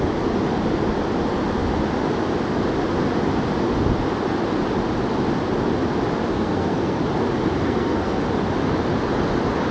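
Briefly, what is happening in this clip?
Steady rush of river water running through riffles and small rapids, with no separate splashes or strokes.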